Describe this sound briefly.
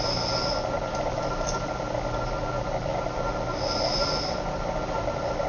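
Steady background hum and hiss.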